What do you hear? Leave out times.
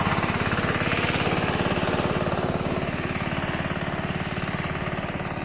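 Engine of a tractor plowing a flooded rice paddy, running steadily.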